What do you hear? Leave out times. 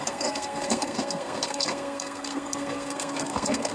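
Crabs clicking and scraping as they clamber over each other and the wire mesh of a crab trap, heard underwater.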